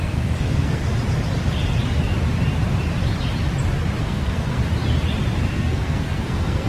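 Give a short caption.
Outdoor pond-side ambience.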